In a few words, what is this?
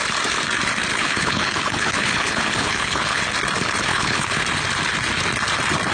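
water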